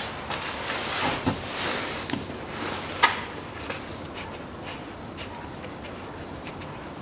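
Scattered light clicks and rustling of a gloved hand and sleeve working up under a car at the oil filter housing, with one sharp knock about three and a half seconds in.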